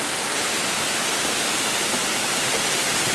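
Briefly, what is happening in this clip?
A waterfall about 20 m high, rushing steadily, the noise slowly growing louder.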